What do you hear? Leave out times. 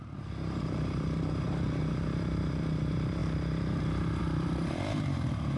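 Dirt bike engines running and revving up and down, the pitch swinging repeatedly as the throttle opens and closes.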